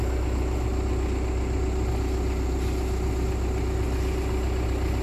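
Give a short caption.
Hitachi Zaxis 110 MF excavator's diesel engine idling steadily.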